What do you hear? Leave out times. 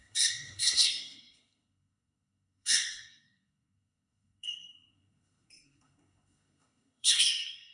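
Pet lovebirds giving loud, sharp, shrill calls.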